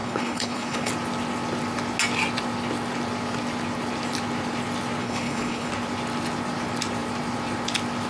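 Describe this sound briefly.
Close-up eating sounds: scattered wet mouth clicks and smacks of chewing instant noodles with raw papaya leaves, a few louder than the rest, over a steady background hum.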